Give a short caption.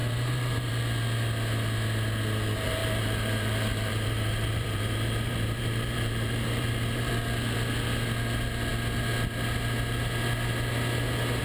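Motorcycle engine running steadily while the bike is ridden along at cruising revs.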